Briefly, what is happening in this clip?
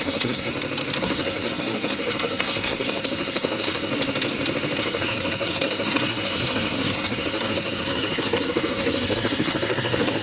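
Homemade belt-driven bean thresher running and threshing dried bean pods: a steady fast clatter of pods being beaten by the rotating drum, over a steady high whine.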